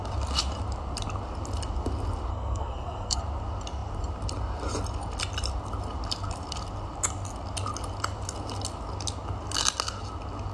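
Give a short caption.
Close-up eating sounds of cooked crab: crunching and chewing, with many sharp irregular cracks as the shell and legs are bitten and broken apart, over a steady low hum.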